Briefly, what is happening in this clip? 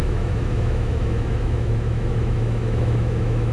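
Duramax 6.6 L V8 turbodiesel pickup on the move.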